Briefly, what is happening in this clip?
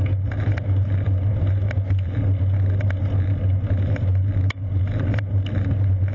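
Steady low rumble of a bicycle rolling over a paved path, the tyre noise and frame vibration carried straight into the seat-post-mounted camera.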